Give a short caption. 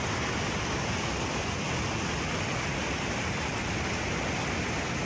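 Rushing water of a waterfall and creek cascades, a steady, unbroken rush.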